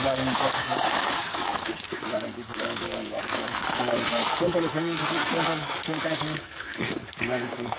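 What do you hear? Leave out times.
Water splashing and sloshing as a weighted fish net is hauled up a pond's sloping bank.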